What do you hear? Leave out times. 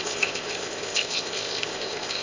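Kitchen tap running in a thin stream over young ginger roots as hands rub and rinse them, water splashing and trickling into the bowls in the sink.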